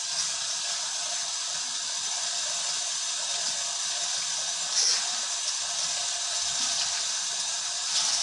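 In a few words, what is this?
water tap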